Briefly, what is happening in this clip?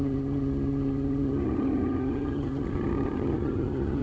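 Ducati Scrambler's V-twin running through an unbaffled aftermarket full exhaust while riding, extremely loud. The engine pitch falls and rises several times as the throttle is rolled off and on.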